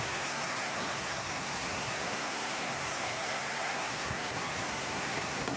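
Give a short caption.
Tortum Waterfall's cascades pouring into the plunge pool below: a steady, even rush of falling water.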